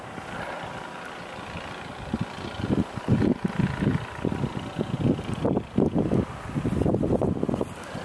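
Wind buffeting the camera microphone outdoors: a steady low hiss that turns, about two and a half seconds in, into irregular, loud low rumbling gusts.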